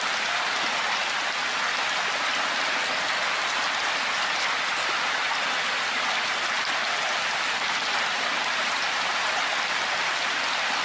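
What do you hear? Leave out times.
Steady rain falling in a forest: a dense, even hiss of many drops pattering on leaves and ground, with no let-up.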